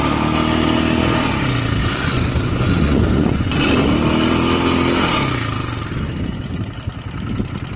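A small motor vehicle's engine revving up and back down twice, then dropping to a quieter idle near the end.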